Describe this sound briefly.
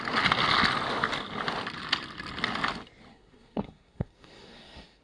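Small toy train rolling along plastic toy track.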